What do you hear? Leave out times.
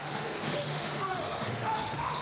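Game sound from a basketball arena: steady crowd noise and voices, with a basketball being dribbled on the hardwood court.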